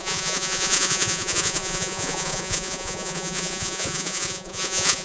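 Steady high hiss of a pan of green beans simmering in their cooking liquid and bacon grease on the stove, dropping away near the end.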